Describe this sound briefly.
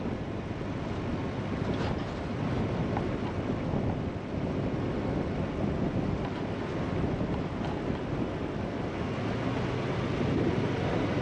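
Vehicle driving on a dirt and gravel road: a steady low rumble of tyres and engine, with a few faint clicks.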